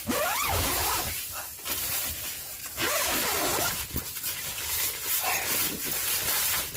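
Tent door zipper being pulled along the nylon door in several rasping pulls, with the fabric rustling between them.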